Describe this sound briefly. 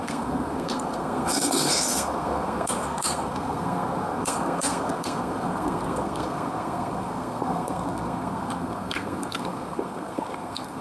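A person eating curry rice from a bowl: chewing.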